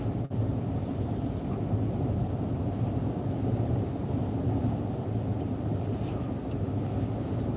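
Car engine running, heard from inside the cabin as a steady low rumble.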